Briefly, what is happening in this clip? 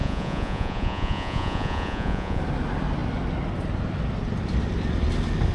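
Steady low rumble of a vehicle engine.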